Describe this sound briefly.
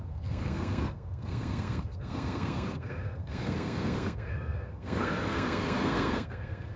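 A person blowing repeatedly on a small glowing ember cupped in the hands to coax it to life.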